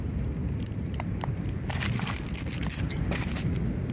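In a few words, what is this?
crackling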